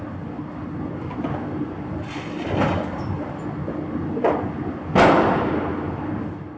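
Heavy steel parts clanking against each other: a clatter about two to three seconds in, a sharp clank about four and a half seconds in, then the loudest, a heavy metallic bang about five seconds in that rings and echoes for over a second. A steady machinery hum runs underneath.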